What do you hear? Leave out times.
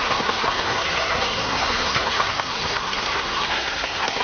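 Water gushing steadily from a garden hosepipe.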